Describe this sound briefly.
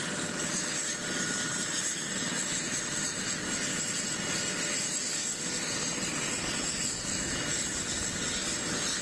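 Eurocopter EC155B helicopter's twin turboshaft engines running steadily at idle on the ground: a steady turbine whine with several high tones over a dense rush of engine and rotor noise.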